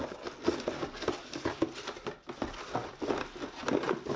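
Plastic packaging crinkling and cardboard box rustling as a wrapped part is handled and pulled out of the box: a steady run of irregular crackles and small knocks.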